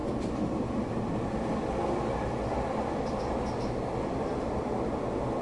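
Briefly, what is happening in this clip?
Athens metro train running, heard from inside the carriage: a steady rumble of wheels and motors with a few sharp clicks from the track.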